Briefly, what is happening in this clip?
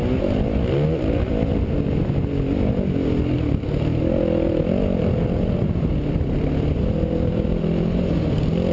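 Dirt bike engine heard close up from a helmet-mounted camera, running hard under load, its pitch rising and falling again and again with throttle and gear changes.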